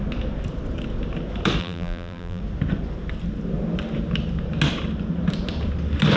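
Hand snips cutting the plastic zip ties that hold a storage tote's lid shut: a handful of sharp snaps spread over several seconds, the loudest near the end.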